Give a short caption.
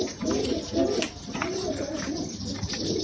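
Domestic pigeons cooing in a loft, with repeated low coos one after another.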